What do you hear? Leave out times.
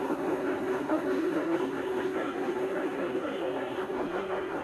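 A 1:20.3-scale model steam locomotive and its train running past: a fast, even chuffing beat with wheel noise.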